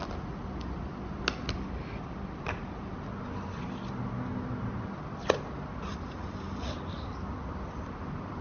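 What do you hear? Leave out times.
Sharp plastic clicks and snaps as HIMI jelly gouache cups are handled and their hinged clear lids pried open, coming in a quick run mid-way.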